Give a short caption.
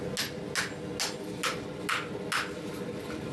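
Blacksmith's hand hammer with a rounded face striking a red-hot metal frying-pan blank held in tongs over a round block, shaping the pan.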